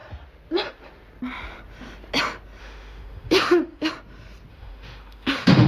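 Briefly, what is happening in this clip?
A young woman in drug withdrawal coughing and gasping in harsh fits: about a dozen short bursts at irregular intervals.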